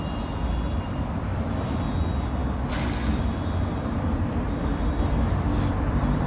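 Low, steady rumble of a heavy vehicle that grows louder toward the end, with a short hiss about two and a half seconds in.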